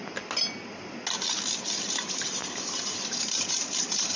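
Metal spoon stirring milk briskly in a stainless steel bowl, scraping and clinking rapidly against the sides from about a second in, after a few light taps near the start.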